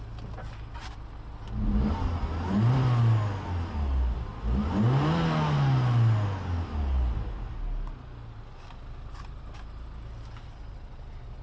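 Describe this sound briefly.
Peugeot 207 GT's 1.6 16V turbo four-cylinder petrol engine idling, heard from inside the cabin, with a few clicks and knocks of handling in the car.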